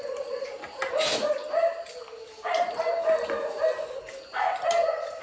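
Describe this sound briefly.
A dog whining off-camera.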